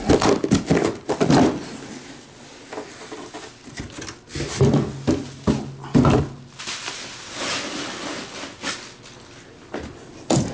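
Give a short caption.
Shrink-wrapped trading card boxes being lifted out of a cardboard shipping box and stacked by hand: irregular rustling of plastic wrap and cardboard with soft knocks as the boxes are set down.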